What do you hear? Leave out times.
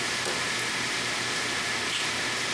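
Steady mechanical hum and hiss of hangar background noise, with a few faint short clicks.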